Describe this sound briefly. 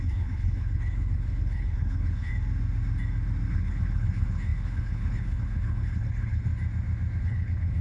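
A passenger train passing close by, hauled by a GE B32-8WH diesel-electric locomotive.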